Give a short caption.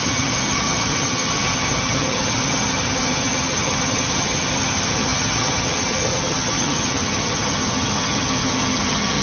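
Large diesel engine of a Liebherr LTM1350-6.1 mobile crane running steadily at a low speed, with a steady whine over the engine. Its pitch steps up slightly a few times.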